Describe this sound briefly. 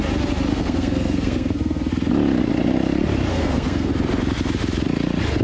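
Yamaha YZ250FX dirt bike's single-cylinder four-stroke engine running under way, revving up and down over and over as the rider works the throttle and gears.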